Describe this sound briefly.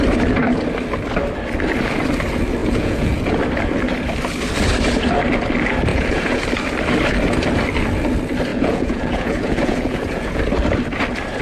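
Mountain bike being ridden along a dirt singletrack: a steady rush of wind on the microphone over tyre and chassis rattle, broken by several sharp knocks as the bike hits bumps.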